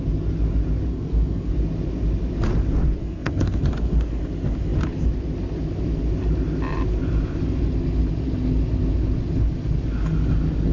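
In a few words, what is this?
car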